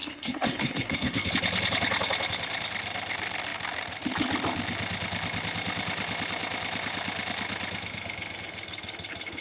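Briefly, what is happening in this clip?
1971 Moto Guzzi Ambassador's V-twin running during carburettor tuning.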